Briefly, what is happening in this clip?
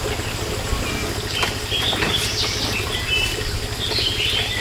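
Birds chirping and twittering in short scattered calls over a steady high insect drone.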